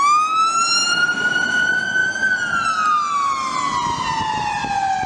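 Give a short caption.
Fire engine siren on a slow wail.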